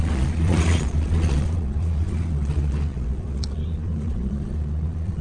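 Bus engine and road rumble heard from inside a moving bus: a loud, steady low drone with a faint engine hum on top.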